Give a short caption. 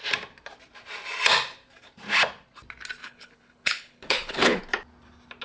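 Handling noise from 3D-printed plastic parts being fitted onto a 3D printer's frame: plastic rubbing and scraping against plastic and metal, with many short sharp clicks.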